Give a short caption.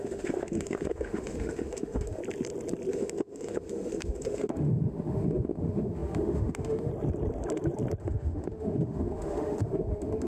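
Muffled underwater rush and churning of water over a waterproof camera held by a swimming snorkeler, recorded from under the surface, with scattered clicks and bubbling.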